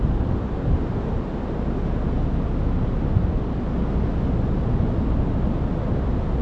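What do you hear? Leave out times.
Ocean surf and wind on the microphone.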